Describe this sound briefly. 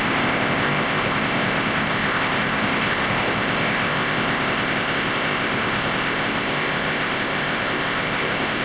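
Mountain waterfall rushing steadily: an even wash of falling water, bright and unchanging.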